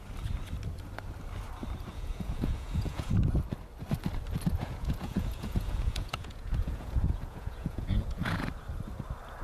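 Hoofbeats of a horse loping on soft arena dirt: a run of dull, repeated thuds. A short noisy burst about eight seconds in stands out above them.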